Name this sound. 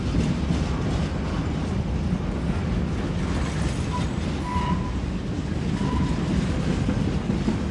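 freight train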